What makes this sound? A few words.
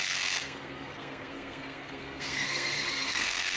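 power drill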